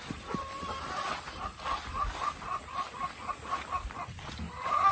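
Chickens clucking: a run of short, evenly repeated clucks, about four a second, growing louder near the end.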